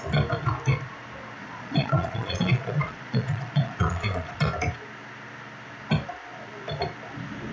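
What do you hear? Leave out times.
Computer keyboard typing: irregular runs of key clicks with short pauses between words.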